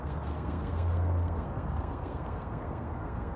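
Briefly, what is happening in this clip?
Outdoor park ambience.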